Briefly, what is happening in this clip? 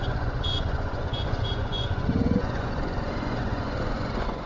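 BMW G 310 GS single-cylinder engine running at low speed as the bike rides over a rough dirt track, under a heavy, steady rumble of wind and jolting on the camera's microphone.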